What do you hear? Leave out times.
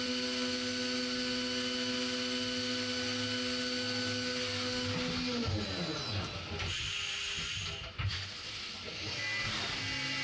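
Haas VF4 CNC vertical machining centre cutting metal under flood coolant: a steady pitched spindle whine over the hiss of coolant and cutting.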